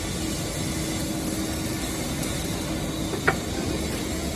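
Forklift running while its hydraulics drive a multi-purpose clamp attachment's arms open: a steady noisy hiss with a low steady hum beneath it, and one sharp click about three and a half seconds in.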